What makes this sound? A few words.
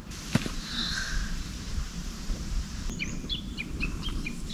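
bird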